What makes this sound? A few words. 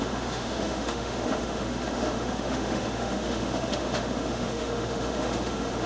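coffee percolator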